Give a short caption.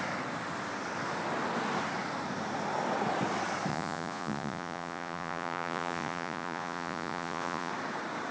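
Street traffic passing on a multi-lane road: a steady wash of tyre and engine noise that swells as individual cars go by, a few times.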